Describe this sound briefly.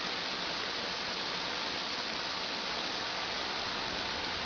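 Heavy thunderstorm rain pouring down, a dense steady hiss.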